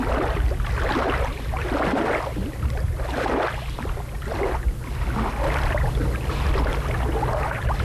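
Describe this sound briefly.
Stream water being disturbed.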